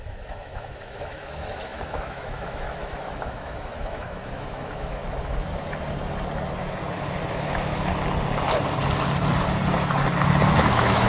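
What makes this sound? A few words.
truck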